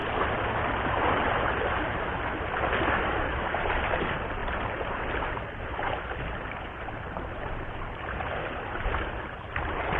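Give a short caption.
Sea waves washing against shoreline rocks.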